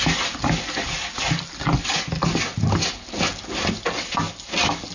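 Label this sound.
mixing bowl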